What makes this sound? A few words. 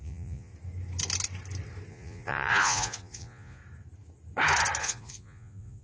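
ratchet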